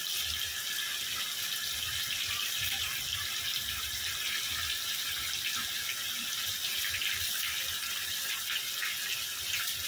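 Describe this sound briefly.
Chicken curry sizzling in an aluminium pot: a steady crackling hiss with many small ticks as a steel spoon stirs through it.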